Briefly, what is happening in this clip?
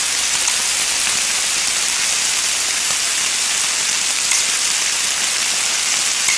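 Pork belly sizzling steadily on a hot grill plate, with a few short sharp clicks of metal tongs and scissors handling and cutting the meat.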